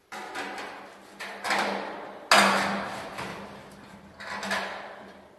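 Stainless steel stack pipe clanking as a metal alignment-fin strap is worked into place and bolted around it: four knocks, the loudest about two and a half seconds in, each leaving the pipe ringing briefly.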